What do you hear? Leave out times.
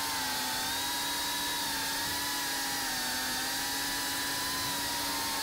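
FPV quadcopter's brushless motors and propellers whining steadily, heard loud and close from the onboard camera. The pitch swells and dips a few times with throttle changes.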